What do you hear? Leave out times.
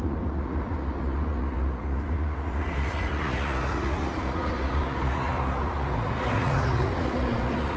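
GEPRC CineLog35 FPV cinewhoop's motors whining, the pitch gliding up and down as the throttle changes, heard from the pilot's spot.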